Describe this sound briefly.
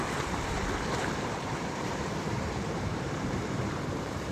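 Sea waves washing and breaking over shoreline rocks, with wind buffeting the microphone.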